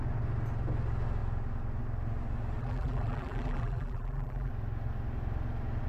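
Fishing boat's engine running steadily at an even, low pitch.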